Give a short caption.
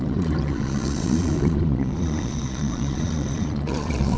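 Muffled underwater wash of water, a low rumbling haze that slowly grows louder.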